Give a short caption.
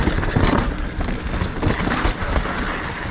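Mountain bike ridden down a rocky trail: tyres rumbling over rock and dirt, with the bike's frame and chain knocking and rattling.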